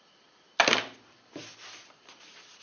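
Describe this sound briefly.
Knocks, clatters and rubbing of plywood and steel parts being handled and fitted together as the wooden top of a shop-made XY table is set onto its steel base and lead screw.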